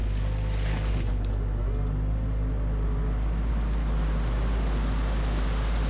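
Stream water rushing and churning through an opened beaver dam, over the steady low running hum of an excavator's diesel engine.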